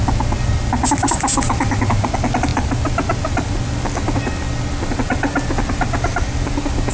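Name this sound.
ferret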